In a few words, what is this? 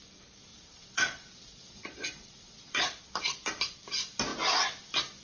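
spatula and pan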